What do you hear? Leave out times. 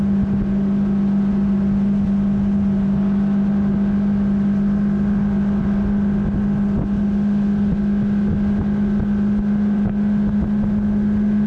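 A 1984 Johnson 120 V4 two-stroke outboard runs at a steady, even speed, driving the bass boat under way. It holds one engine note the whole time and sounds smooth.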